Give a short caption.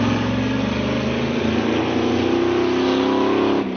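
Big-block V8 of a 1963 Ford Galaxie 500 race car, thought to be a 7.0-litre 427, accelerating hard uphill. Its note climbs in pitch through the gears.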